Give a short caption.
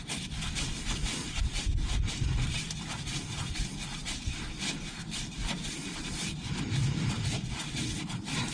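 A man breathing hard while threading a new transmission filter on by hand, with rubbing, light knocks and a few louder low rumbles.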